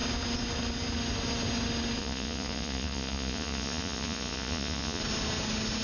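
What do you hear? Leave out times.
TBS Discovery quadcopter's electric motors and propellers humming steadily with a thin high whine above, heard from the camera on board.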